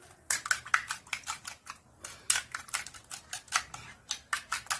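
A raw egg being beaten by hand in a small bowl: the utensil clicks rapidly against the bowl, about five strokes a second, with a brief pause about two seconds in.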